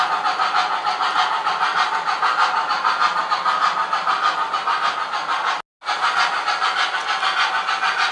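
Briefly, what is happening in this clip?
Two MTH model steam locomotives running together on the track: a steady mix of their sound-system steam effects and the rolling rattle of wheels and motors.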